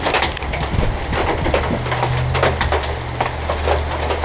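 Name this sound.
rain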